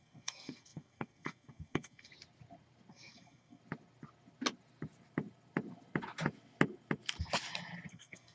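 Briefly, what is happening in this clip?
Scattered light clicks, taps and short brushing sounds of a Tombow liquid glue bottle and a small piece of cardstock being handled on a cutting mat as glue is dabbed onto the card.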